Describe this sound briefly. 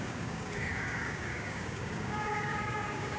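Crows cawing faintly.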